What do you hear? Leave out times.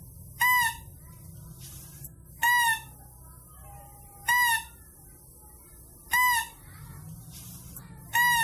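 Mouse-deer (kancil) hunting lure call.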